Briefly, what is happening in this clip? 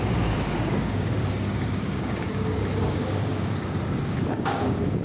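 Diesel truck engine running as a loaded truck drives slowly up a steel ferry loading ramp.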